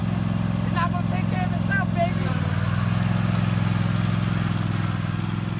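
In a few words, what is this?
lawn mower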